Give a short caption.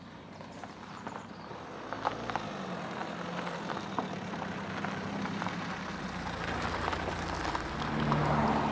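A Vauxhall Astra driving slowly up a gravel track.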